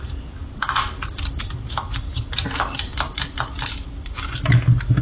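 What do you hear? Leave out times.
Light scattered clicks and taps of a plastic mouse shell and a precision screwdriver as a small Phillips screw is undone from the underside of a Microsoft Wireless Mobile Mouse 3500.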